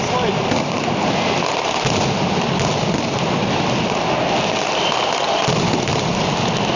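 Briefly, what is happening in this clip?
Dense, continuous fireworks barrage.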